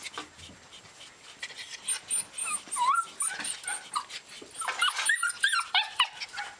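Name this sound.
dog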